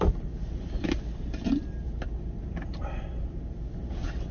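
A few sharp clicks and clinks of small stainless steel lunch containers being handled, the loudest one just before the end, over a steady low hum.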